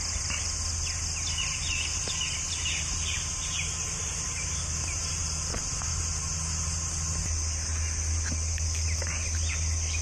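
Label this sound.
insects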